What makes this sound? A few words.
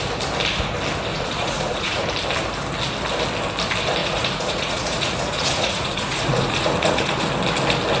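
water tap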